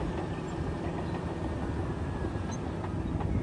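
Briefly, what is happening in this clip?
Caterpillar D9T crawler bulldozer's diesel engine running steadily under load as it pushes dirt, with the rattle of its steel tracks.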